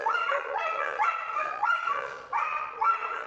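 Dogs barking over and over, about two or three short barks a second, as they are let loose to run and play.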